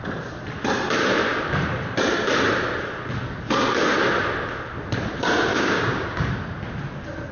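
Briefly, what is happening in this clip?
Squash rally.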